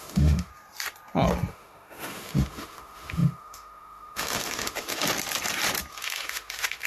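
White packing paper crinkling and rustling as hands dig into a cardboard box, densest for about two seconds just past the middle, with a few soft bumps before it.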